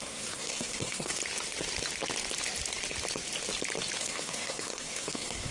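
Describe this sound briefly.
Steady rain: an even hiss with many separate drops tapping irregularly on a surface.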